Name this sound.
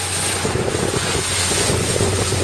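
wind and boat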